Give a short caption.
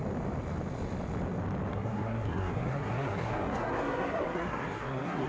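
Steady wind rumble on the microphone while riding a Yamaha Mio Sporty automatic scooter, with the scooter's engine running underneath.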